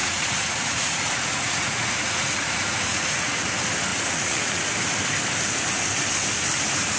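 Steady rushing roar of a ship loader trimming coal: coal pouring down the loader's spout into a bulk carrier's cargo hold, with the loader's machinery running.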